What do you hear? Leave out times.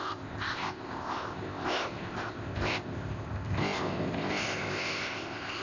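Monster Mutt monster truck's supercharged, methanol-fuelled V8 engine revving hard, its note rising and falling in repeated surges of throttle.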